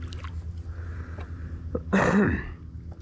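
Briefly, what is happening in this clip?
A steady low hum throughout.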